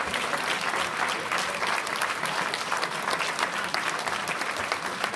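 A crowd applauding: many people clapping together, steady and dense.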